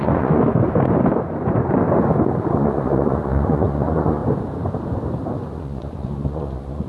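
Thunder rumbling: a loud peal that begins suddenly, rolls on strongly for about three seconds, then slowly dies away.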